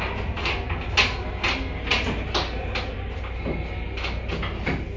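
Pool water splashing and sloshing as swimmers move through it, in short irregular bursts over a steady low hum.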